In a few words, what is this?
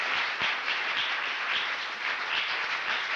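audience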